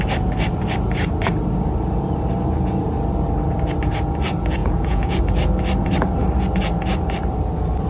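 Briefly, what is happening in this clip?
Graphite pencil scratching on drawing paper in three runs of quick short strokes with pauses between, over a low steady room hum.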